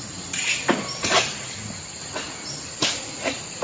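Several short rasping strokes in two clusters, a long-poled harvesting sickle (egrek) cutting at an oil palm's frond stems, over a steady high drone of insects.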